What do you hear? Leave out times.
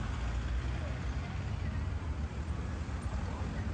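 Street noise outdoors: a loud, steady low rumble, like traffic or wind on the microphone, with faint voices in the background.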